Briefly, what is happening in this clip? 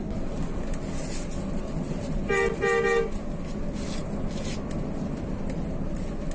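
Steady engine and road noise heard from inside a moving bus's cab, broken by short two-note horn toots.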